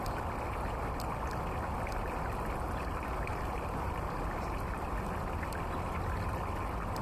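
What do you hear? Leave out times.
Steady, faint outdoor background noise with no distinct event.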